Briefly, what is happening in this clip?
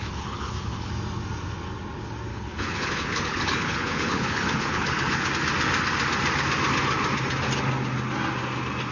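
Diesel locomotive engines running with a steady low rumble.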